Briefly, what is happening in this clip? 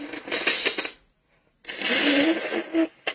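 A woman blowing her nose into a tissue: two long blows with a short pause between, her nose blocked by a cold.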